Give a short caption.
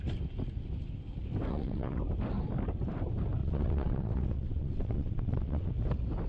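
Wind buffeting a GoPro camera's microphone on a mountain bike descending fast on asphalt.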